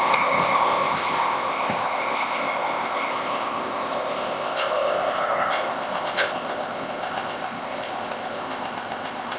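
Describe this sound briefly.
Indian Railways EMU suburban train passing close on its rails: wheels rumbling and clattering.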